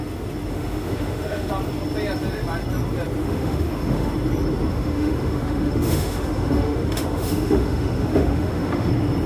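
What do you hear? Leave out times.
Passenger train running at speed, heard from an open carriage doorway.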